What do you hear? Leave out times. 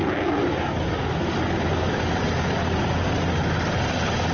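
Jet roar from a Eurofighter Typhoon's twin EJ200 turbofans, swelling and fading as the fighter passes overhead and climbs away. Under it runs the steady drone of an NH90 helicopter's engines, started up close by.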